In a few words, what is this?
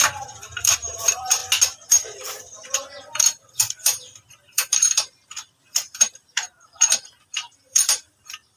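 wrench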